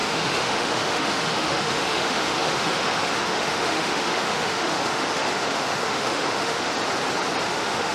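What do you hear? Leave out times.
Steady rainfall: an even, unbroken hiss of rain with no separate drops, thunder or other events standing out.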